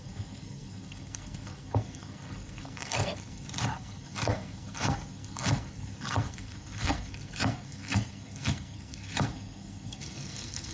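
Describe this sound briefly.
Chopped onion frying in a pan with a steady sizzle.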